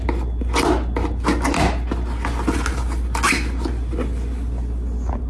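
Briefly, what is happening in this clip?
A cardboard box being opened and unpacked by hand.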